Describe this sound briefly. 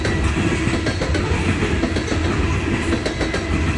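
Loaded coal hopper cars of a freight train rolling past close by: a steady rumble with the clatter of wheels on the rails.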